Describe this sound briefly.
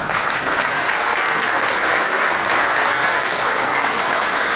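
A small audience applauding.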